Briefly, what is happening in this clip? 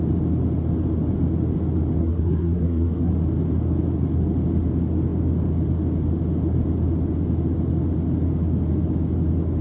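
Steady low drone inside the cabin of a Boeing 737-700 in flight, from its CFM56-7B jet engines and the airflow over the fuselage, even throughout with no changes.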